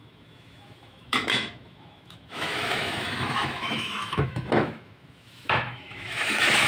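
Ceramic dishes knocking and scraping on a bamboo cutting board: a few sharp knocks, the loudest about four and a half seconds in, between stretches of rubbing as a plate of vegetables is set down and slid into place.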